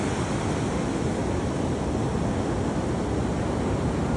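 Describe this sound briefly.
Sea surf breaking and washing up a beach: a steady rushing hiss of waves.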